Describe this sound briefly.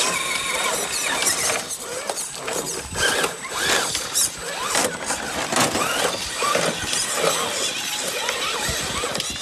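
Electric drive motor and gearbox of an Element Enduro Ecto RC rock crawler whining as it crawls over boulders, the pitch gliding up and down with the throttle. A few sharp knocks come in between.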